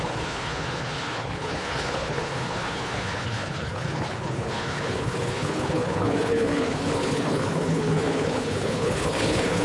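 A field of dirt-track modified race cars running at speed around the track, their engines blending into one steady din. The engine note grows stronger and a little louder in the second half as cars come by close to the fence.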